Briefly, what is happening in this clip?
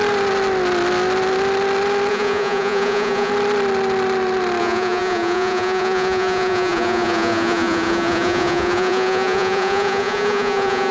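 Mini quadcopter's brushless motors and propellers whining steadily, the pitch wavering and dipping as the throttle changes.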